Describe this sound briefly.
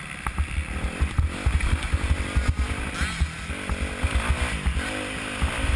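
Dirt bike engine revving up and down with the throttle, picked up by a helmet-mounted microphone. Heavy wind buffeting and jolts thud against the microphone throughout.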